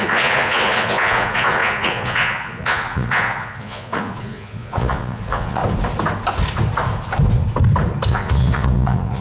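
Table tennis rally: the ball clicks in quick succession off bats and table from about halfway in, with heavy footfalls thumping on the wooden hall floor as the players move and lunge. Before the rally, a stretch of crowd noise in the hall dies away.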